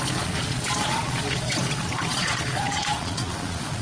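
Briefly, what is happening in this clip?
Hands squeezing and rinsing shredded cabbage and carrot in a metal bowl of water: water trickling and splashing.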